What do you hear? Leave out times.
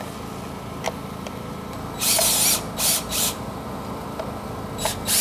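Cordless drill driving the clamp screws of an electrofusion saddle's underclamp on HDPE pipe, tightening it down.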